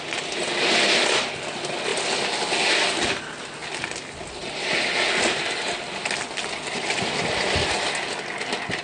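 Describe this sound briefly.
Nearly 3000 steel ball bearings, 8 mm across, rolling and clattering against one another on a tray, rising and falling in waves as the mass of balls shifts back and forth.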